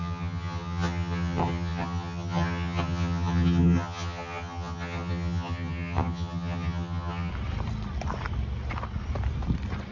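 Pickup truck engine running low as the truck rolls slowly over a rocky dirt track, with loose stones crunching and popping under the tyres. There is one louder low thump about three and a half seconds in.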